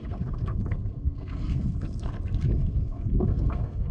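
Wind rumbling on the microphone of a camera aboard a canoe under way, with a few short noises, the loudest a little after three seconds in.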